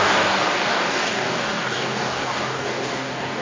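A steady low motor hum under constant outdoor background noise.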